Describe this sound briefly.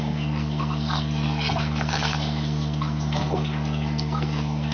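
Steady low hum under scattered soft clicks and rustles from a dog and a child scuffling on carpet.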